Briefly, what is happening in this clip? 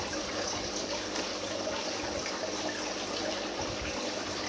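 Aquarium pump's return flow splashing and trickling steadily into the tank water, with a steady low hum under it.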